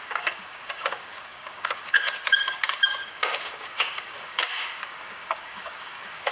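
Pressed-metal turbo heat shield handled and fitted into place: scattered clanks and taps of metal against metal. A cluster of short ringing clinks comes about one and a half to two and a half seconds in.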